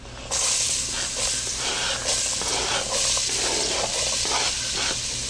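Chopped onion and green bell pepper dropping into hot dark-brown roux in an enameled cast-iron Dutch oven, setting off a loud sizzle that starts suddenly about half a second in and keeps going as more vegetables slide in off the cutting board.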